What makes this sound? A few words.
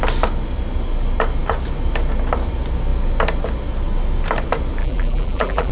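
keypad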